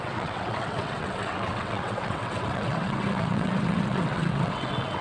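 Steady outdoor background noise, with a low hum that comes in about three seconds in and fades out a second and a half later.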